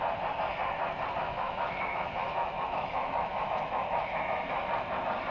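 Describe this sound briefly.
HO-scale Broadway Limited Paragon 3 2-10-4 model steam locomotive running along the track, heard from on board the train: a steady, fluttering mechanical sound.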